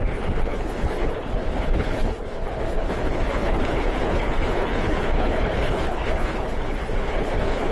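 Wind rushing and buffeting over the microphone with road noise from a moving vehicle, a steady loud rush without any engine note.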